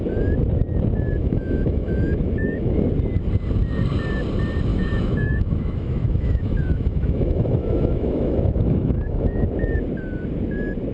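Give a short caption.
Wind rushing over the microphone of a paraglider in flight, with a variometer beeping in short tones whose pitch steps up and down, the vario signalling climb in lift.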